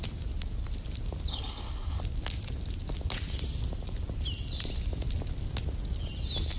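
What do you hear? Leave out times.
Pen scratching on paper in short, irregular strokes, with a few sharp clicks and a low steady room hum underneath.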